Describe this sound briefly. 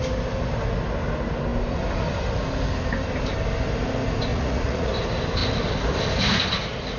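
Diesel engines of a crawler excavator and an articulated dump truck running steadily while the excavator loads earth into the truck. Several louder rushes of noise rise and fall over the steady rumble.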